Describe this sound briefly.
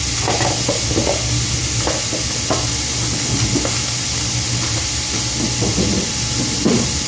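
Fat sizzling steadily in a stainless steel frying pan, with scattered clinks and scrapes of a utensil against the pan.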